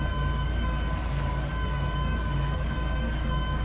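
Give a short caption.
Ventrac tractor with a Tough Cut mower running.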